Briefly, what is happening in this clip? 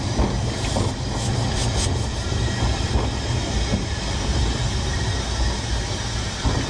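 Two-foot gauge steam locomotive under way, heard from its footplate: a loud, steady rumble of the running engine and wheels on the track.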